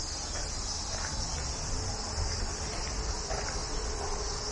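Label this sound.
insects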